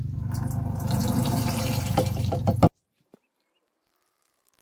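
Dark liquid poured from a plastic bottle into a plastic measuring cup, over a low steady rumble. The sound cuts off abruptly about three seconds in.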